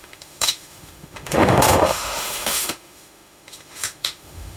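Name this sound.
knife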